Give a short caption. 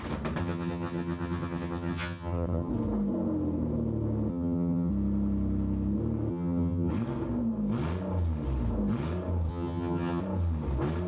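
Car engine running through an open exhaust dump, revved over and over.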